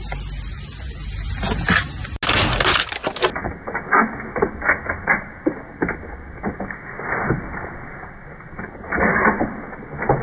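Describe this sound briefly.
A chipmunk's exercise wheel spinning as the animal runs in it, rattling with many irregular knocks.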